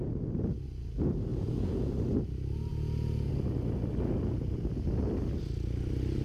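Motorcycle on the move: wind rushing over the microphone with the engine running underneath. Its engine note shows through more plainly about two and a half seconds in.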